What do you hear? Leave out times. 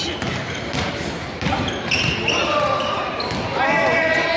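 A basketball bouncing on a gym floor amid players' and spectators' voices in a large hall.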